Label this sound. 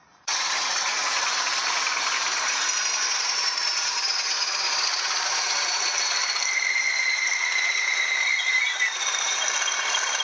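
model locomotive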